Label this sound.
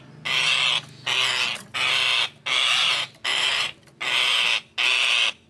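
myna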